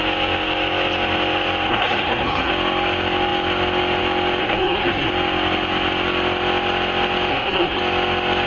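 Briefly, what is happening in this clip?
Laser fabric cutting machine running: a steady mechanical hum and whine from its drive motors and extraction, with no break, the pitch of some tones shifting slightly a few times.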